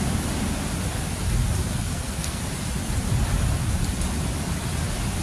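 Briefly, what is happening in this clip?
Steady heavy rain with rolls of thunder.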